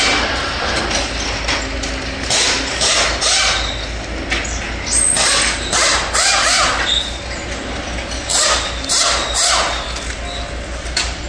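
Forklift engine running with a steady low hum, with repeated sharp metal clanks and short squeaks from the loading work.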